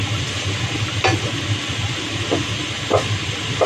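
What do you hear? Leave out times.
A cooking utensil stirring food in a hot pan.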